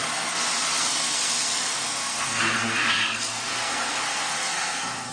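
Steady hiss of a mist-coolant air spray over a Tormach CNC mill countersinking holes in an aluminum plate, with a brief harsher cutting noise about three seconds in. The hiss eases off near the end.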